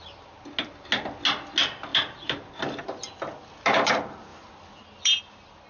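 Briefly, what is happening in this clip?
Hammer knocking a steel leaf spring shackle side plate off its pins on a heavy truck.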